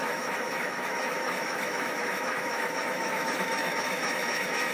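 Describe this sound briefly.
Milling machine spindle driving a Wohlhaupter UPA4 boring and facing head, its tool turning down the external bearing journal of a shaft: a steady machining whine with several held tones.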